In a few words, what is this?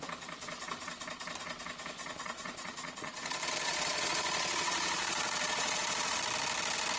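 steam engine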